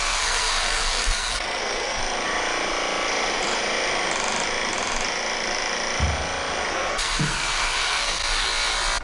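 Cordless electric pet clippers run steadily as they trim the fur around a dog's paw. Near the end the clipping gives way to a few quick snips of grooming scissors.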